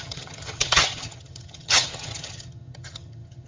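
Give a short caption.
Clear plastic bag crinkling as hands open it around a sprue of plastic model-kit parts.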